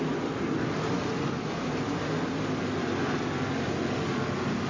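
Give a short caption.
305 sprint cars racing on a dirt oval, their V8 engines running hard as cars pass close by. Several engines overlap, their pitches rising and falling.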